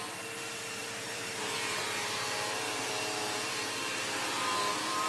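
Electric vacuum cleaner running steadily, a constant whine over the rush of its motor and air.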